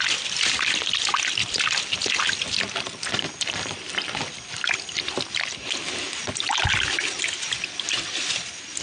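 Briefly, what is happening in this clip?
Shallow muddy paddy water sloshing and squelching as hands grope through the mud.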